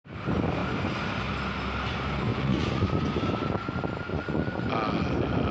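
Busy city street traffic, led by a passing bus's engine running, with a faint high whine that rises slowly for a few seconds and stops near the end.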